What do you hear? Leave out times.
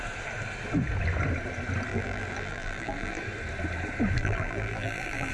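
Underwater noise in the sea.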